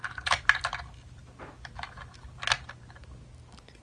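Light clicks and taps of hard plastic toy figures being handled and fitted into the seats of a plastic toy car, several in the first second and one more a little before the end.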